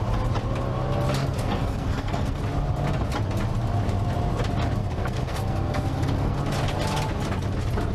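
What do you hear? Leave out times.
Mitsubishi Lancer Evo rally car's turbocharged four-cylinder engine, heard from inside the cabin, revving hard with its pitch climbing again and again as it pulls through the gears. Gravel crunches under the tyres and stones clatter against the underbody.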